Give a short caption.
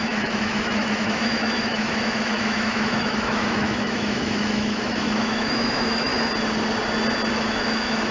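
RC tricopter's electric motors and propellers whining steadily in flight, heard close up from on board over a rush of air. The pitch lifts briefly a few times as the throttle is pushed.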